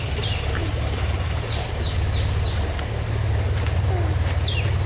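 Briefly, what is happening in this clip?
A bird calling in short runs of three or four quick, falling high notes.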